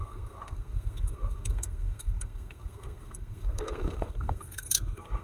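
Small dog chewing a raw broccoli stalk: faint, irregular crunches and clicks of teeth, busiest about three and a half to four and a half seconds in, over a steady low rumble.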